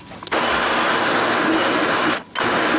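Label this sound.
lathe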